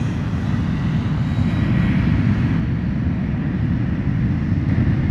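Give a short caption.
Boeing 737 airliners' jet engines running, a steady jet whine over a low rumble.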